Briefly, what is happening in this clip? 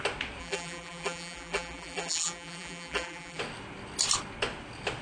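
Canon imageRUNNER ADVANCE 6075 copier warming up at start-up.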